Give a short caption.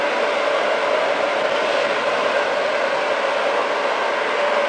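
Small steam locomotive letting off steam: a loud, steady hiss of steam blasting out under pressure low at the front of the engine.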